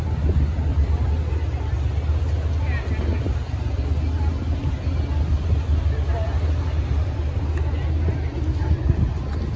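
Busy city-street ambience heard while walking: a steady low rumble of traffic, with voices of passers-by.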